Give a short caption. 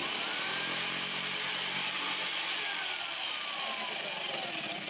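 Corded jigsaw running and cutting through a painted wooden board.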